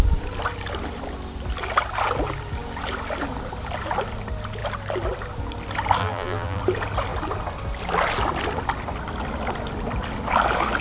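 Creek water sloshing and splashing irregularly around a wading angler's legs, over a low steady rumble.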